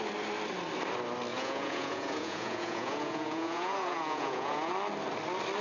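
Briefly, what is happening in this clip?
Several demolition derby cars' engines revving hard at once, their pitches climbing and falling over each other as the cars push and ram in the pack.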